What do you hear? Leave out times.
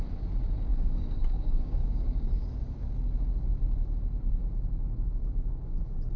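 Car driving along: a steady, loud low rumble of road and engine noise.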